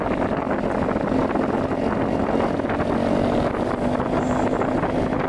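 Steady wind buffeting on the microphone of a moving Royal Enfield Himalayan motorcycle, with the bike's single-cylinder engine running beneath it.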